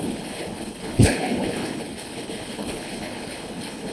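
Low steady hiss from an open video-call microphone, broken once, about a second in, by a single short sharp burst that fades quickly.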